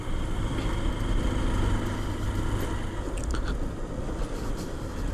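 Motorcycle engine running steadily under way on a rough dirt road, heard from the rider's seat over a constant haze of road noise, with a few faint clicks.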